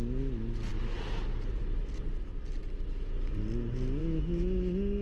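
Car engine and road rumble heard from inside the cabin while driving: the engine note sits low for a few seconds, then rises about three and a half seconds in as the car speeds up, and holds.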